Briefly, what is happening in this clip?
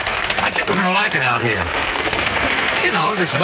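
Horse-drawn stagecoach on the move: a dense rattle of the team's rapid hoofbeats and the coach's wheels.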